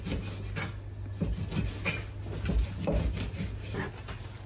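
Knife cutting raw meat on a cutting board: scattered irregular taps and short scraping strokes.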